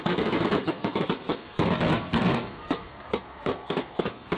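Aerial fireworks bursting: a fast, dense run of overlapping bangs and crackles for the first two and a half seconds or so, then sparser single bangs.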